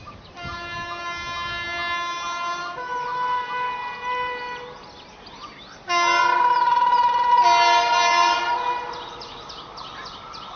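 Air horn of an Indian Railways electric locomotive on an approaching express train. It gives a long blast that changes pitch partway, then after a short pause a louder blast of about three seconds, starting about five and a half seconds in. Near the end the train's running noise rises as it closes in.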